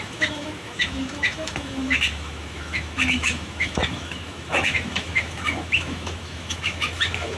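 A tame sooty-headed bulbul making short, scattered chirps as it feeds, several a second, with a few light taps.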